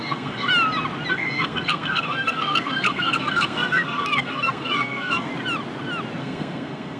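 A flock of birds calling in a rapid, overlapping chatter of short honking notes that dies away about two-thirds of the way through, over a steady rush of surf and wind.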